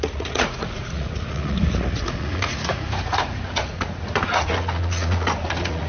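Plastic power-tool battery chargers being handled and set down, clacking and knocking against each other in irregular sharp clicks, over a low steady hum.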